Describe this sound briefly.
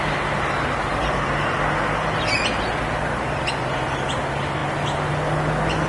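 Outdoor ambience: a steady wash of background noise with a few short, scattered bird chirps.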